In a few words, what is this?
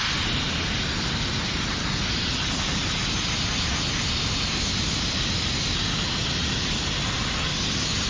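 sandblaster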